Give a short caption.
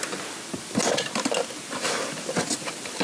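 Handling noise from the model car's cardboard and plastic box packaging.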